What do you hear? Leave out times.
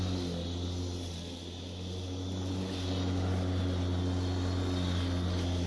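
Home-converted electric rotary lawnmower running while cutting grass: a brushless outrunner motor turning a home-made steel blade through a toothed belt.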